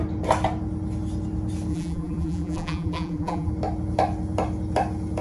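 Soft clicks and taps from a small cardboard box of asafoetida (hing) being opened and handled. There are a few scattered clicks about half a second in, then a run of light, fairly even taps, about two or three a second, through the second half.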